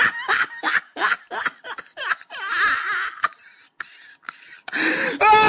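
A person's voice making non-speech sounds: a run of short, rapid bursts, then a quieter stretch, and a louder drawn-out vocal sound about five seconds in.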